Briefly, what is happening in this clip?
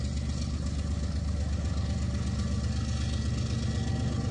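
Diesel freight locomotive engine running steadily with a deep, fast-pulsing drone.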